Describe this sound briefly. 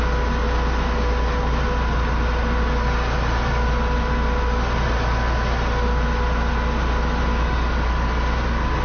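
A UTB Universal 650 tractor's diesel engine running steadily under load, heard from inside the cab, while it pulls a Zmaj Zemun 223 corn picker through the harvest. A steady whine sits over the low engine sound throughout.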